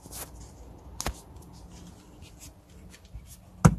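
Small clicks and rustles of a handheld phone or camera being moved inside a quiet car cabin, with a sharper click about a second in and a loud knock near the end, over a faint steady hum.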